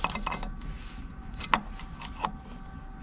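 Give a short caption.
Small metal parts of an engine governor clicking and clinking as they are worked back into place by hand: a handful of scattered sharp clicks.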